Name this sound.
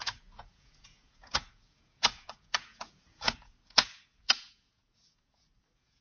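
computer parts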